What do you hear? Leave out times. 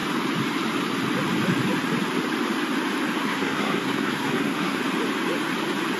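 Fast-flowing river rushing steadily over rocks and small rapids.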